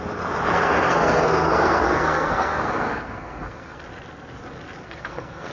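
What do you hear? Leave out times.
A motor vehicle passes close by on the road.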